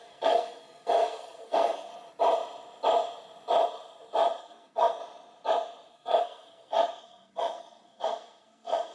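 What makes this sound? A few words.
model locomotive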